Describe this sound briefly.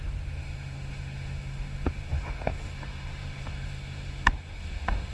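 Cabin cruiser running at speed: a steady low engine drone with rushing wind and water from the hull's wake.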